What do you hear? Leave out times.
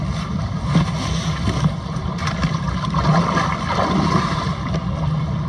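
Steady rush of a flowing river.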